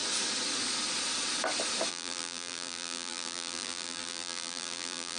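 Steady hum of a milling machine running while small bolt holes are drilled in an aluminium engine part, with one sharp metallic knock about one and a half seconds in, followed quickly by two lighter clicks.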